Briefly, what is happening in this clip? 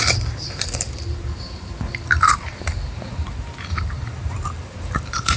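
Close-up chewing and crunching of a crunchy snack, picked up by a wired earphone microphone held at the mouth.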